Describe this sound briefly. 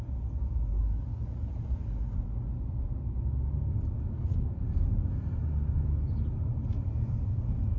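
Steady low rumble of a car driving slowly along city streets: road and engine noise.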